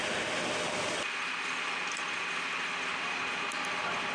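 Refuse truck's diesel engine running at idle, a steady mechanical hum that drops in level about a second in.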